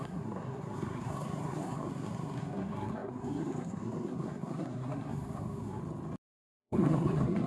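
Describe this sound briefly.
Motor bangka's engine running steadily at cruising speed, with wind and water rushing past the hull.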